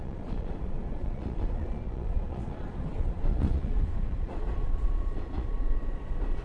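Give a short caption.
Akechi 100 diesel railcar, with its Niigata DMF13HZ engine and TACN-22-1601 transmission, running downhill at about 40 km/h with the converter brake (retarder) held on, heard from inside the car. There is a steady rumble with a thin, steady high whine, and now and then a click from the wheels on the rail.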